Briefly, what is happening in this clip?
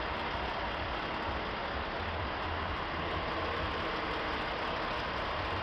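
Steady, loud idling drone of a heavy engine, unchanging throughout.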